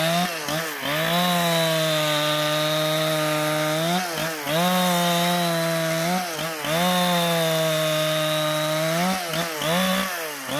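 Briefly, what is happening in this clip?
Husqvarna 395XP two-stroke chainsaw running at full throttle while ripping a log lengthwise into a plank.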